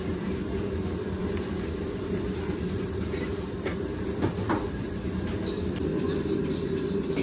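Gas wok burner on a hawker stove running with a steady rushing hum. A couple of light metal clinks come about halfway through.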